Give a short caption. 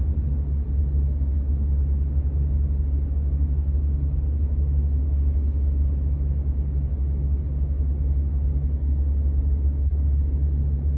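Steady low hum, unchanging throughout.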